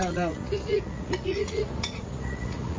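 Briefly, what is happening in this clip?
Spoons and cutlery clinking against plates and a cooking pot while people eat: a scatter of short, sharp clicks.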